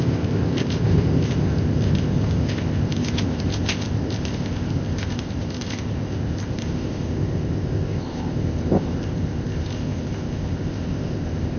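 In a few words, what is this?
handling noise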